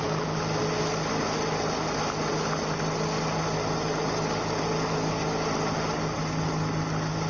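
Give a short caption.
Boat's outboard motor running steadily as the boat moves down a shallow river.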